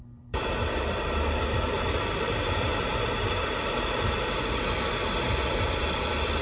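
Handheld gas torch flame burning with a steady hiss, starting about half a second in. It is heating rusted, seized exhaust manifold nuts and studs to loosen them.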